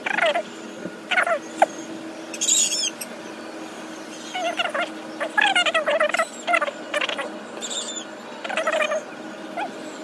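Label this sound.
bird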